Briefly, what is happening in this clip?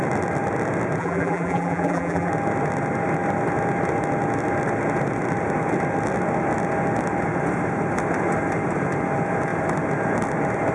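Cabin noise inside a Boeing 777-300ER with its GE90 turbofans running as it rolls on the ground: a steady rush of noise with a faint steady whine.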